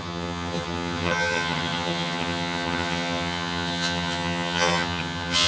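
A short vehicle horn toot about one and a half seconds in, over the noise of passing road traffic, with a few sharp clicks and knocks later on.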